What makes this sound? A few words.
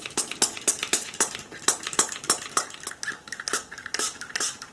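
spray bottle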